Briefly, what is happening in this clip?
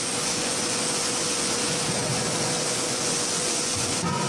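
Forging shop noise: a steady loud hiss and machine hum.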